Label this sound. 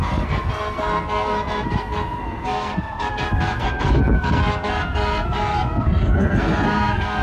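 siren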